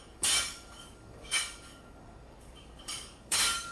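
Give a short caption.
Loaded barbell with bumper plates and small steel change plates clanking on a rubber lifting platform during repeated snatches.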